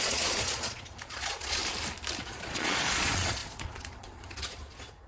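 Dry, crushed instant noodles poured from their plastic packet into a steel pan of water, the packet rustling as the pieces slide out. This happens at the start and again about two and a half seconds in.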